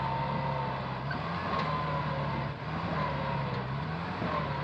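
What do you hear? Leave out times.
Kubota farm tractor's diesel engine working under load as it pushes through brush, its pitch rising and falling.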